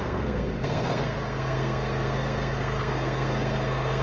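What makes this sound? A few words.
lawn mower engine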